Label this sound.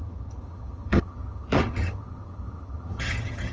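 handling noise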